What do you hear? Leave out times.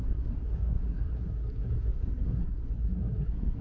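Motorhome driving at highway speed, heard from inside the cab: a steady low rumble of engine and road noise.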